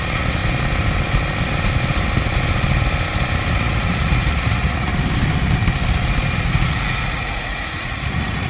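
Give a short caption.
Harley-Davidson V-twin engine running as the motorcycle cruises along the road, a steady low rumble mixed with wind rushing over the microphone.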